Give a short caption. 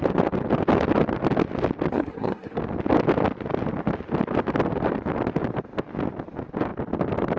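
Wind buffeting the microphone of a moving BMW F650 motorcycle, over the bike's running and road noise. The wind noise stays loud and unbroken, rising and falling rapidly.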